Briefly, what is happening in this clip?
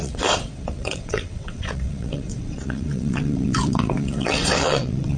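A person chewing and biting food close to the microphone.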